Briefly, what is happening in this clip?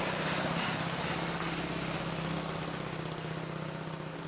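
The freshly rebuilt 1.6-litre narrow-angle V4 engine of a Lancia Fulvia Zagato 1600 running, its pitch rising and falling with the throttle.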